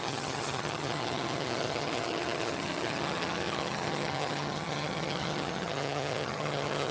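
Diesel engine of a Volvo FH pulling truck running flat out under full load as it drags a weight-transfer sled, a steady drone with no break.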